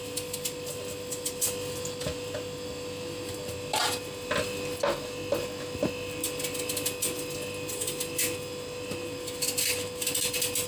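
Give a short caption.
Scattered small clicks, taps and scrapes of a kitchen knife peeling and cutting squash over a plastic bowl, over a steady electrical hum.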